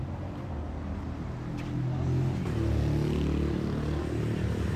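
A motor vehicle passing close by on the road, its engine sound swelling about two and a half seconds in.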